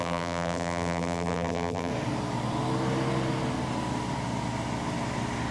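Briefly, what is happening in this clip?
Off-road 4x4's engine running low.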